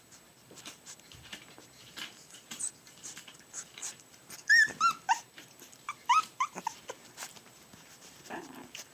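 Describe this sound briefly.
Young puppies at play.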